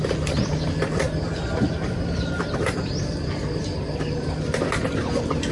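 Plastic bags of food being handled: a few sharp clicks and crinkles over a steady low hum, with faint bird chirps.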